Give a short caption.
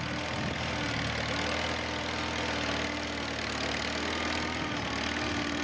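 Massey Harris Pony tractor engine running steadily as it pulls a plough through the soil, its note wavering slightly under the load.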